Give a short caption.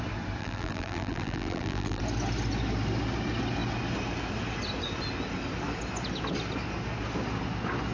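Diesel locomotive engine working as it pulls a train of coaches away, growing louder over the stretch.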